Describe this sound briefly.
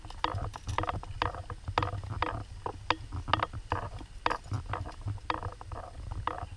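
Footsteps and clattering scuba gear of divers walking in a group.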